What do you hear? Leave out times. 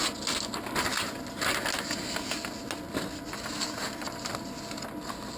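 Scattered light clicks, taps and paper rustles from hands working at a small 3D printer's print bed while a sheet of paper is slid under the nozzle for bed leveling.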